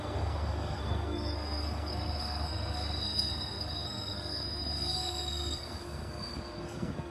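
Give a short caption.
Metrolink bilevel passenger coaches rolling past on steel rails.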